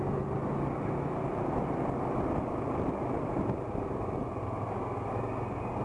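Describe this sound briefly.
Motorcycle engine running steadily at cruising speed with road noise, heard from on board the bike.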